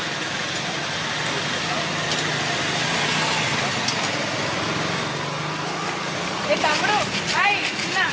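Roadside traffic noise with a steady engine hum and indistinct background voices, and a few short rising-and-falling calls near the end.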